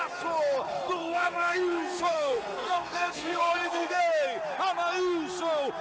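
Excited radio football commentary: a man talking fast and at high pitch, with a crowd faintly behind.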